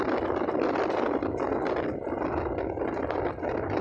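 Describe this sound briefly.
Motorcycle being ridden along a road: a steady rush of noise, wind on the microphone mixed with the engine running, without let-up.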